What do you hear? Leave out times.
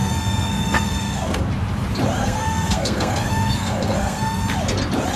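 Electric hydraulic pump motor of a dump trailer whining steadily as the tailgate lowers.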